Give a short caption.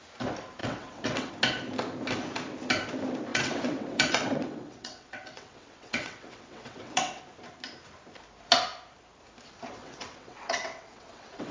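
Hand wrenches and a ratchet working the nuts of a cast-iron manifold on a Chevy 216 cylinder head, making irregular metallic clinks and clicks, with two stretches of rapid ratchet-like ticking as the nuts are turned off.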